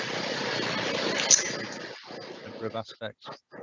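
A person's voice coming through a video-call link, badly distorted: for about two seconds it is smeared into a harsh noisy wash, then it breaks up into short choppy fragments with dropouts between them. This is a fault in the call's audio.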